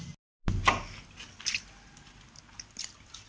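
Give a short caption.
Eating by hand from a steel plate.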